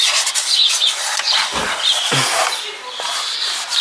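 A cloth rubbing and wiping over a car's steering wheel and plastic airbag cover in uneven scratchy strokes, with a sharp click about one and a half seconds in and a couple of soft thumps.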